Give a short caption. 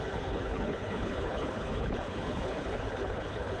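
Steady machinery drone of a cargo ship with its deck crane at work, a few faint steady tones over a rough, low rumble that doesn't change.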